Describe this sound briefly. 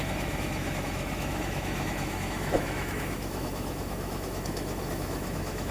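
A tractor-driven grain loading machine running steadily, with a low engine-and-machinery drone as paddy pours from its spout into a trailer.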